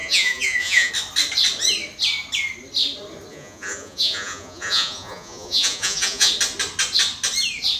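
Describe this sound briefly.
Common myna chattering and singing: quick runs of chirps, clicks and down-slurred whistles, in several bouts separated by short pauses.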